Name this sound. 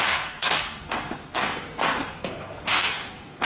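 whip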